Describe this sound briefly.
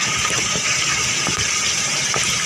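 Steady rush of water splashing into a fishing pond, with occasional sharp clicks.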